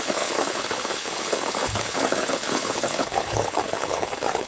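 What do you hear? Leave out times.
Steady rain pattering on a tent, a dense crackle of many small drops.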